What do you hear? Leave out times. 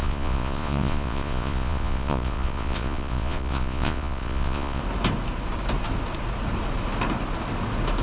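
Hail and heavy rain hitting the car's roof and windshield, heard from inside the cabin as a loud, steady patter with many sharp individual hits. A steady low hum runs underneath.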